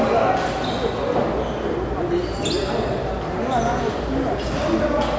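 Celluloid-style plastic table tennis balls clicking off tables and paddles in rallies around a large, echoing hall, scattered sharp ticks over a steady murmur of distant voices.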